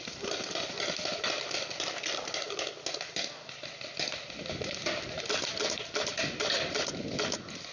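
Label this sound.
clicks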